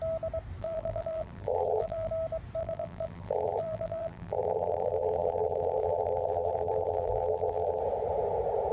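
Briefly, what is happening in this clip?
Morse code sent by hand on an amateur radio transceiver: a steady sidetone of about 650 Hz keyed in dots and dashes, with short bursts of receiver hiss through the narrow CW filter in the longer gaps.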